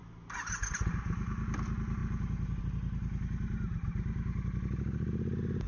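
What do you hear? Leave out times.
Triumph Bonneville T120's parallel-twin engine ticking over.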